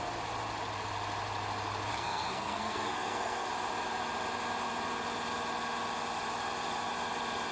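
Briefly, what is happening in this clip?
Heavy tractor diesel engines running under load as a Ford FW-60 four-wheel-drive tractor tows a forage wagon through soft field ground; the engine note shifts up and down several times.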